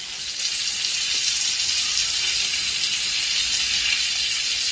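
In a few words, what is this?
frying food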